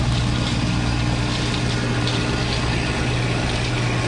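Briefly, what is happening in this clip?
Kubota B2650 compact tractor's three-cylinder diesel engine running at a steady speed while it drives a rotary cutter (brush hog) through briars and undergrowth.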